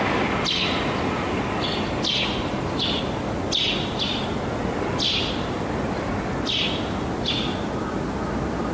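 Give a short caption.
A bird calling over and over.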